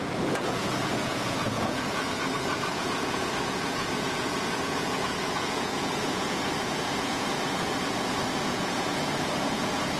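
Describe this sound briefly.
Chevy 350 small-block V8 in a 1989 Chevy C1500 pickup, idling steadily.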